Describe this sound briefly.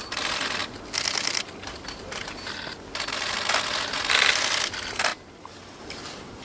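Camera shutters firing in rapid continuous-shooting bursts.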